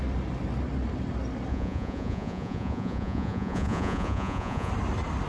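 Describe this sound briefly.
Road traffic: motor vehicle engines running with a steady low hum and road noise.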